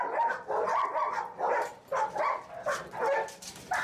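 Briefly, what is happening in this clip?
Many dogs barking at once in kennel runs, overlapping barks with no pause.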